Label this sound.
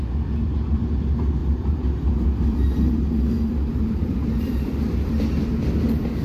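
passenger train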